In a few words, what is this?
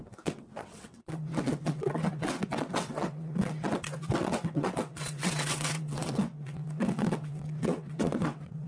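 plastic wrap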